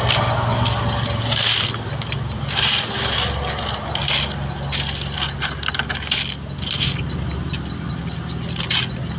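Thin clear plastic clamshell food containers being handled, crackling and clicking, with dry cat kibble rattling into them in irregular bursts.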